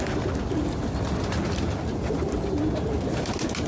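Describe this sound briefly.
A flock of domestic pigeons cooing continuously, many low warbling coos overlapping. A few sharp knocks break in now and then.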